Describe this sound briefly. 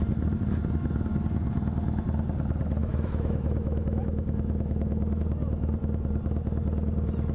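Motorcycle engine running at a steady, unchanging speed, a loud continuous low hum.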